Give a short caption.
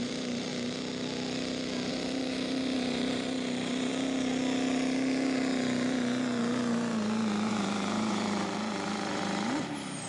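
Pulling-class Chevrolet Silverado turbo-diesel running flat out under load as it drags a weight-transfer sled, with a high turbo whistle over a steady engine note. The note sags as the sled bogs the truck down.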